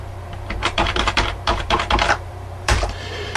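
Computer keyboard keystrokes: one click at the start, a quick run of typing about a second in, then a louder single stroke and a couple of lighter ones near the end.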